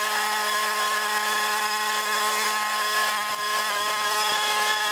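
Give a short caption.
Walk-behind petrol lawn mower running at a steady pitch while cutting grass.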